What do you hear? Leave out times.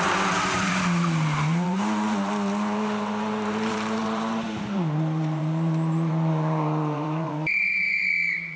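Fiat Seicento Sporting Abarth rally car's small four-cylinder engine run hard at high revs through corners, its pitch dropping and climbing again several times with lifts and gear changes.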